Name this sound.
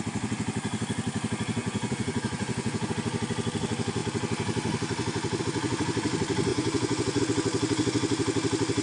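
ATV engine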